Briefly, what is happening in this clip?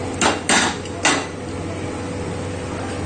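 Metal clatter of an aluminium pressure cooker being opened and a steel bowl lifted out of it and set down: scattered clinks and knocks of metal on metal.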